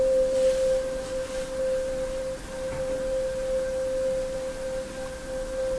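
A quiet, steady single pitched tone with faint higher overtones, held as a sustained drone in the film's background score.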